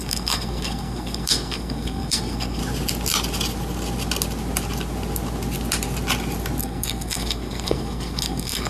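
Short crisp clicks and ticks of foam adhesive dimensionals being peeled from their backing sheet and pressed onto a die-cut cardstock piece. The sharpest click comes a little over a second in, with a few lighter ones after it.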